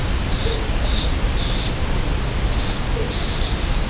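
Short 2-inch Portland Razor Sprite straight razor scraping through lathered one-day stubble: a run of faint, short, high-pitched strokes about two a second, with a brief pause midway.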